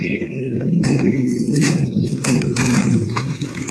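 Footsteps on leaf-strewn stone blocks: irregular crunches and scrapes of dry leaves and grit underfoot, starting about a second in.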